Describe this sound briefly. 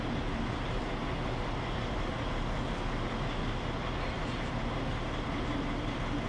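Steady, loud low rumble of road traffic heard from beneath an elevated roadway, a continuous noise with a faint droning tone now and then.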